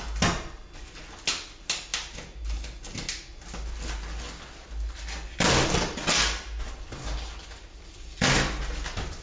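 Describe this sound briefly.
A large taped-up shipping box being cut and torn open: irregular rips, crackles and knocks of packing tape and wrapping, with the loudest rips in a cluster late on.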